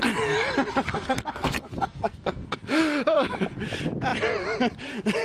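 A high-pitched voice in short phrases with rising and falling pitch, like a person talking and chuckling.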